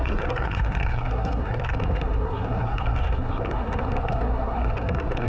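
Renault Mégane RS265's 2.0-litre turbocharged four-cylinder running at a steady pace on track, heard from inside the cabin together with loud road and wind noise and a lot of fine crackling and rattling.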